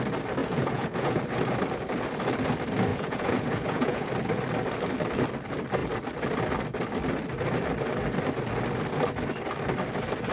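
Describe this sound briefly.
Steady rain falling on a window, a dense even hiss of many small drop impacts.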